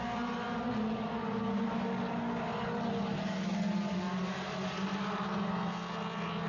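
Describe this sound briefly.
Mini stock race cars' four-cylinder engines running hard around the oval.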